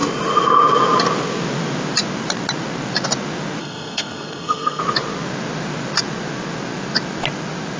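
Light ticks about once a second, like a clock, among a few other sharp clicks; the loudest click comes about seven seconds in.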